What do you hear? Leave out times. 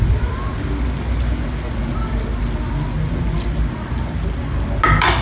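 Paklay stewing in a steel wok over a gas burner with a low, steady sizzle.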